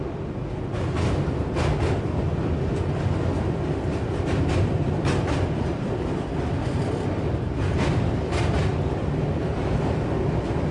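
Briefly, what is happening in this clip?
Indian Railways superfast express train running on the rails as it pulls out of a station, heard from inside a coach.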